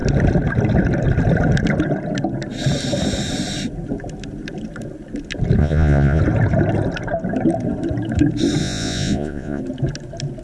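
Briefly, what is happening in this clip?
Scuba diver breathing through a regulator.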